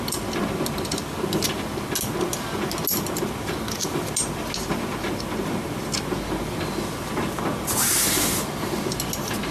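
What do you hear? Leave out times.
Light, scattered metal clicks and taps as the small parts of a WE Walther P38 airsoft pistol's lower frame are worked loose by hand with a small screwdriver.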